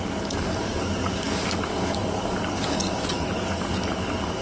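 Large pot of soup simmering on a gas stove: a faint, steady bubbling with scattered small pops.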